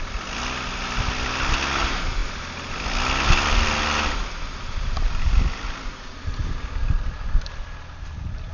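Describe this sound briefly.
AMC Eagle's engine idling.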